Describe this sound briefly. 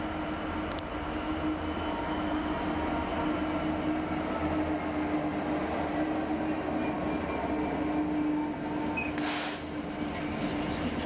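A Class 66 diesel-electric locomotive, with an EMD two-stroke V12, passes hauling empty container flat wagons.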